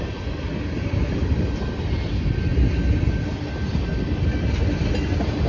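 Empty freight tank cars rolling past at low speed, their steel wheels giving a steady rumble and clickety-clack over the rail joints.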